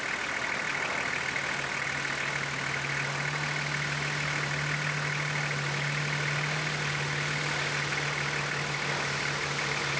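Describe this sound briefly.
Vehicle engine idling steadily.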